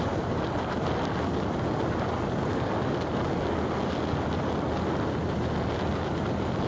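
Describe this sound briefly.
A vehicle driving at a steady pace: a loud, constant rushing drone that never pauses or changes.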